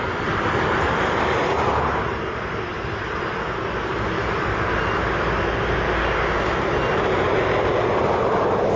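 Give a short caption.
Heavy diesel earthmoving machinery at work: a tracked excavator and a Volvo six-wheel articulated dump truck running, their engines rising and falling in swells as they work under load.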